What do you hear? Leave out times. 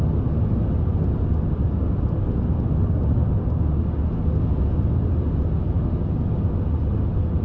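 Steady low rumble of a car driving at cruising speed, heard inside the cabin: tyre and road noise mixed with the engine.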